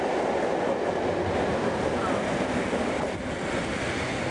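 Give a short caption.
Network Rail test train with a Class 31 diesel locomotive at the rear passing close by.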